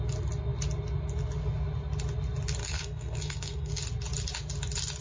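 Scattered small clicks and crackles of a smartphone battery's adhesive strip being pulled free by its pull tab, busier about two and a half seconds in and near the end, over a steady low hum.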